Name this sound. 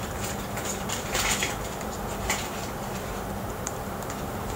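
finger tapping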